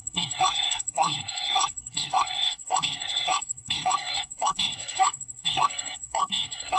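Looped bird-lure recording of white-breasted waterhen (ruak-ruak) and sintar rail calls mixed together: a steady run of repeated calls, nearly two a second, each a short high note followed by a longer call.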